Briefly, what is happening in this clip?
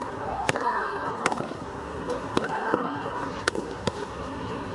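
Tennis rally on a grass court.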